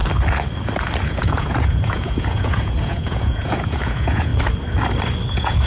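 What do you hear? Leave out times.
Footsteps of people walking on a dry dirt trail through brush, steady and irregular throughout, with a faint steady high-pitched trill in the background.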